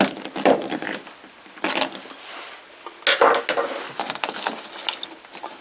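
Phillips screwdriver clicking and scraping on the screws and plastic of a self-contained mobile home light switch, then the plastic switch being gripped and worked loose. A few short bursts of clicks and scrapes with pauses between them; the sharpest click is a little under a second in.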